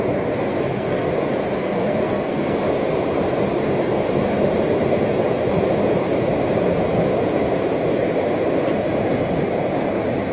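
Ocean surf breaking and washing up over a flat sandy beach, a steady wash of noise with no single wave standing out.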